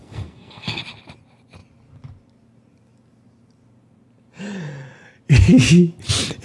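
A man's voice: a faint sigh-like breath, then loud wordless vocal outbursts from about two-thirds of the way in.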